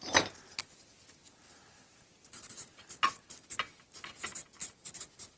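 Felt-tip marker writing on paper, a run of short scratchy strokes starting about two and a half seconds in. A brief handling sound comes near the start.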